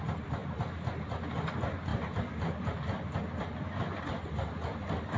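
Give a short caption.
Hydraulic rock breaker on an excavator hammering hard rock in a rapid, steady rhythm, over the excavator's diesel engine running.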